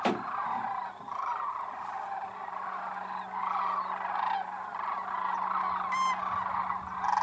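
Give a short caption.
A large flock of sandhill cranes calling: a continuous chorus of overlapping calls.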